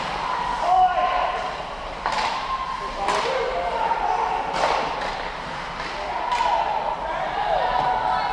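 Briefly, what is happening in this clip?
Ice hockey game sounds: spectators' voices talking and calling out throughout.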